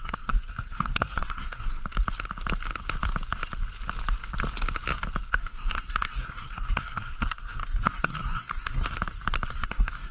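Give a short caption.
Mountain bike ridden over a rough cross-country trail: continuous rattling and knocking of the bike over bumps above a steady low rumble of tyres and ground.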